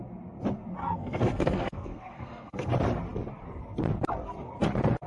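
Road and engine noise inside a moving car, broken by several clusters of loud, sudden knocks and clatters.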